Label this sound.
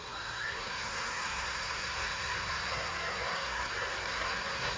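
power drill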